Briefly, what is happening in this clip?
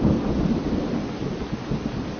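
Thunder.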